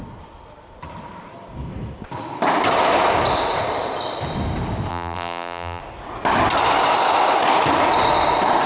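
Racquetball rally: the rubber ball cracked by racquets and smacking off the court walls, a string of sharp hits starting about two and a half seconds in and coming faster near the end.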